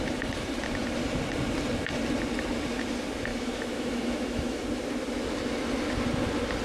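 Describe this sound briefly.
Red-and-white passenger train passing at a distance: a steady rumble and hum that swells slightly.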